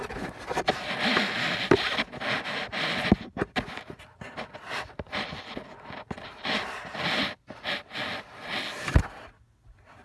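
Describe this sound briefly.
Handling noise on a phone's microphone: fabric rubbing and scraping over it in uneven spells, with a few sharp knocks.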